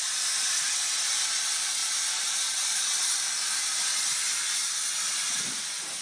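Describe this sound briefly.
Soviet L-class steam locomotive.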